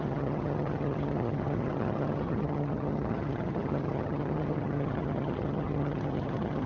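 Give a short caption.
Loud, steady rush of wind buffeting the onboard camera microphone of a Multiplex Cularis RC glider in fast flight.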